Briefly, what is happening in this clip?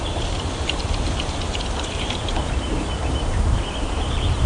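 Outdoor lake ambience: a steady low rumble of wind on the microphone under many faint, high chirps from small birds.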